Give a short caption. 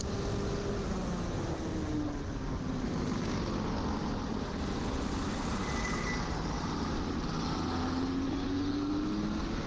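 Rotax 125 Junior Max Evo kart engine, a 125 cc single-cylinder two-stroke, at full throttle on a lap.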